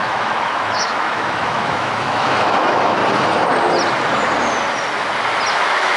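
Road traffic noise, with a vehicle passing about two and a half seconds in that swells it for a second or so. A few faint, short high chirps sound over it.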